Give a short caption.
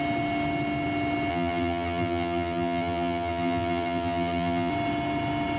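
Aircraft engine running steadily in flight: an even rushing noise with a few constant tones held above it.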